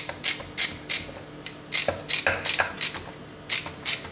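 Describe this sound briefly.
A celery stalk being sliced by hand with a small knife.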